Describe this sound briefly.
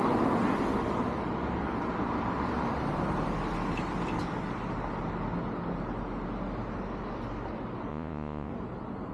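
Steady road and traffic noise heard while riding.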